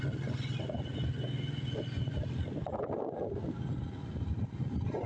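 Small motorcycle engine running while riding along a dirt road, with wind buffeting the microphone; the engine hum eases about halfway through.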